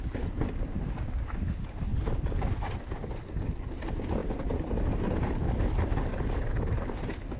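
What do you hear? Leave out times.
Mountain bike descending a rough dirt and gravel trail at speed: a constant rumble of wind buffeting the action-camera microphone over the crunch of tyres on gravel, with frequent rattles and knocks from the bike over the bumps.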